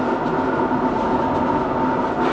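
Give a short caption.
Summa vinyl cutting plotter running a cut: the motors driving the cutting head and the vinyl whir steadily with a high hum.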